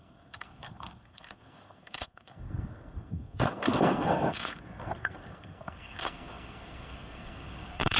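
12-gauge Remington 870 pump shotgun firing a DGS-12 lead slug into a bullet-resistant glass panel. One sharp blast about three and a half seconds in, with a noisy tail. Near the end, two louder blasts follow as the shot is heard again from a camera behind the glass.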